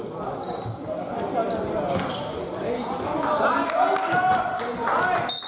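Basketball bouncing on a hardwood-style gym floor, with players' and spectators' voices chattering in a large echoing sports hall.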